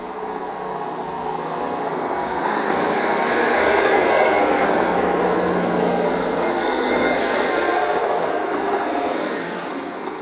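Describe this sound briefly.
Class 158 diesel multiple unit pulling out along the platform.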